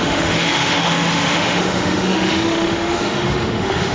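A garbage truck running up close, its engine and hydraulics working the cart lifter. About half a second in, a whine begins and climbs slowly in pitch.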